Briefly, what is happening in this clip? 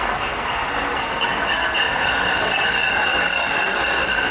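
MBTA commuter rail train pulling into the station and braking to a stop, its wheels and brakes squealing in several high, steady tones as the coaches roll past.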